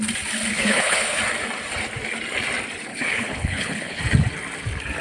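A steady stream of liquid pouring and splashing into a plastic bucket: blue copper-sulfate mineral solution being added onto lime milk while mixing Viçosa broth. A few low bumps sound under the pour.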